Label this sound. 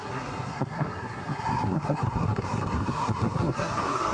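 electric dirt bike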